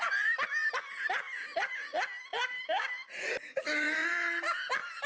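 Laughter: a run of short, quickly rising bursts, about two or three a second.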